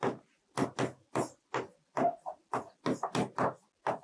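A stylus tapping and clicking against the glass of an interactive touchscreen board as letters are handwritten: about a dozen short, irregular taps, roughly three a second.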